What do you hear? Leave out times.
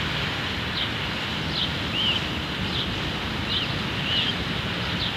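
Pukeko chicks peeping.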